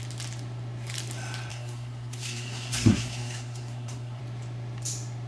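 A baby moving about on a rug: faint rustling, then one short thump about two and a half seconds in as she rolls onto her back. A steady low electrical hum runs underneath.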